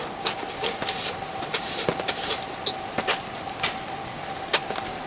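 Small fire crackling: scattered, irregular sharp pops over a steady hiss, with a faint steady hum underneath.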